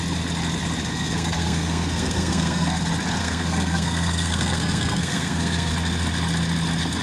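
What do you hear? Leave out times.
Kubota rice combine harvester's diesel engine running steadily under load as the machine cuts rice, a low hum with a higher whine over it, growing a little louder as the harvester comes closer.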